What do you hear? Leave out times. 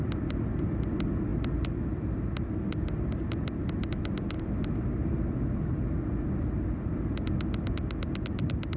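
A car driving at highway speed: steady low rumble of tyre and engine noise, with faint rapid clicks throughout.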